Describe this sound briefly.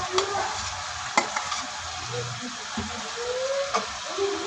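Minced meat and fried okra sizzling in a metal pot while a slotted metal spoon stirs them, with light scrapes and clicks of the spoon against the pot.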